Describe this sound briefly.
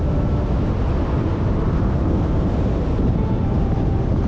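Steady low rushing noise of wind buffeting the microphone.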